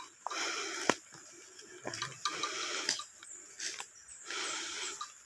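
Footsteps crunching and rustling through dry leaf litter and fallen palm fronds, one crunch about every two seconds, with a sharp snap like a twig breaking just after half a second in.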